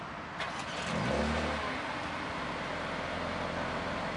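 Mercedes-AMG GLB 35's 2.0-litre turbocharged four-cylinder engine starting, heard from behind at the tailpipes: after a brief crank it catches about a second in with a short rising flare of revs, then settles to a steady idle.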